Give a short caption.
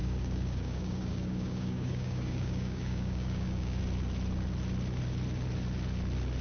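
The twin Wright R-2600 Twin Cyclone radial engines of a B-25J Mitchell bomber running steadily in flight, heard loud from inside the aircraft with propeller and air noise.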